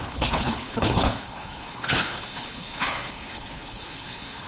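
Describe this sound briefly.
Hands kneading and pressing a slab of fondant on a floured worktop, making irregular thumps and knocks.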